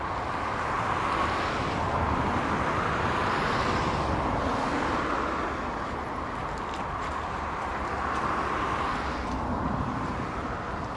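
Road traffic noise: the hiss of passing vehicles swells and fades twice over a steady background.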